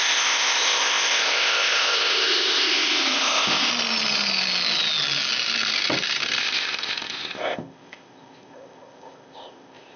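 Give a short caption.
Angle grinder with a home-made grinding disc, assembled from two cracked discs, grinding steel.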